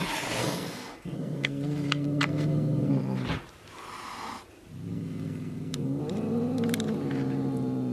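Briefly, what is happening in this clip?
A cat growling: two long, low growls.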